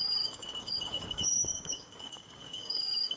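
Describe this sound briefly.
Fat bike rolling over a dirt forest singletrack while three harnessed dogs run ahead on the towline, with a steady metallic jingling and short high chirps now and then.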